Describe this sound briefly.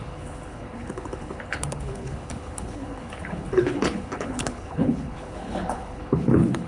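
Scattered keystrokes and clicks on a laptop keyboard.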